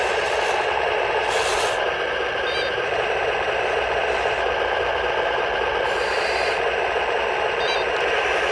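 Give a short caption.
1:16 scale radio-controlled tank model running: a steady, tinny mechanical noise from its drive and sound unit.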